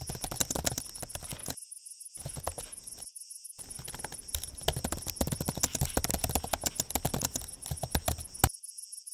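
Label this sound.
keyboard typing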